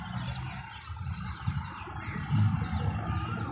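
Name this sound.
birds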